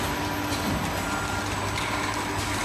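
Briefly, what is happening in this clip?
Coffee capsule filling and sealing machine running.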